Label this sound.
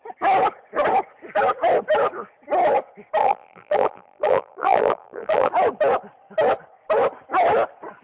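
dog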